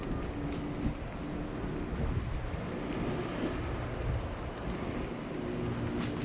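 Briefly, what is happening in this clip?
Electric scooter riding over concrete with a steady low motor whine, tyre rumble and wind on the microphone, and a few light knocks.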